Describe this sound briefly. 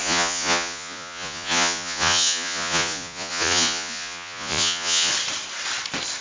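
Boxing gloves striking gloves and bodies during sparring.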